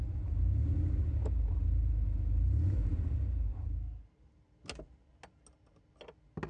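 A 1987 Porsche 911's air-cooled flat-six engine running with a steady low rumble, then switched off and cutting out suddenly about three and a half seconds in. A few sharp clicks and knocks follow.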